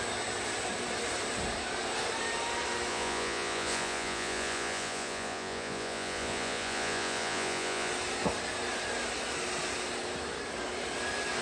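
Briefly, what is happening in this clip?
Long-reach drywall sander grinding the popcorn texture off a ceiling, with its dust-extraction vacuum drawing through the hose: a steady whirring rush.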